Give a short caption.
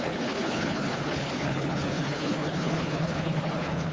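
A steam bus's engine running as the bus drives past and climbs the hill, a steady mechanical train-like clatter, with other traffic.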